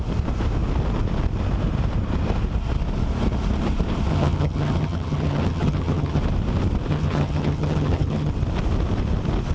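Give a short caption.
Motorcycle engine pulling away and accelerating through the gears.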